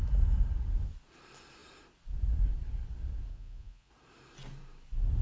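A person breathing close to the microphone: three low, rumbling breaths about two and a half seconds apart, with near-silent gaps between them.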